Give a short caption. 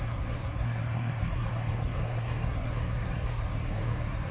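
Heavy diesel engines idling steadily with a low drone: the CAT-powered Kenworth T800H dump truck.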